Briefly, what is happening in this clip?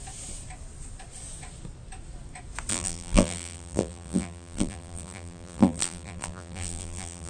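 A cat batting at a teaser toy inside a cardboard box: scattered taps and scrapes of paws on the cardboard and rustles of a cloth.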